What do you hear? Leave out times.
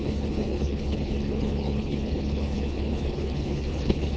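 Light aircraft's piston engine and propeller running steadily in flight, heard inside the cabin as a loud, even drone.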